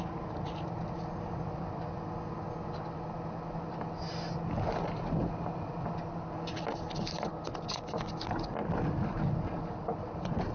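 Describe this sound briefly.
Truck engine running steadily, heard inside the cab as a constant hum while driving.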